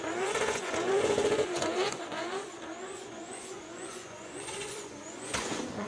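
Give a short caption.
Sports car engine revving hard, its pitch climbing and falling again and again, while the tyres squeal as the car spins its wheels in a smoky burnout.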